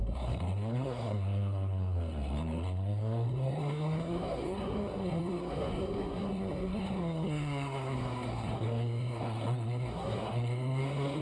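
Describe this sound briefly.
Open-wheeled car's engine driven hard through an autocross course.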